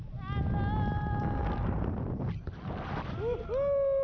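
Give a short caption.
Wind buffeting the harness-mounted camera's microphone high up on a parasail flight: a loud, steady low rumble. Voices break through over it a few times.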